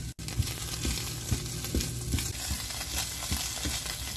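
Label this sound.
frying food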